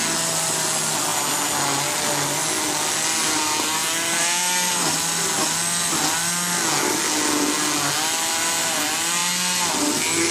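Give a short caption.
Electric hand blender running in a steel pot of spiced buttermilk, its motor pitch wavering as the blade moves through the liquid.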